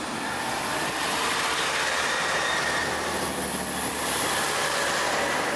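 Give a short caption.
Arriva Trains Wales Class 158 diesel multiple units pulling out of the platform, engines running and wheels rolling on the rails as the carriages pass.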